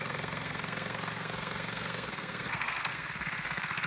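Small Predator engine on a drift trike running at a steady pitch under a little throttle. About two seconds in the pitch drops and it runs on in slower, uneven beats, choking out. The owners put this down to the trike straining to move, perhaps on a flat tyre, rather than to the mixture or idle.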